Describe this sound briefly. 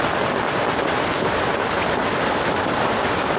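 Rain falling steadily.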